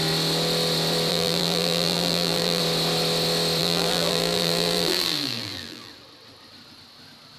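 Honda CBR600 F4i inline-four engine with an aftermarket Micron exhaust, held steady at raised revs of about 7,000 rpm, then throttle released about four and a half seconds in: the revs fall quickly and it settles back to a much quieter idle.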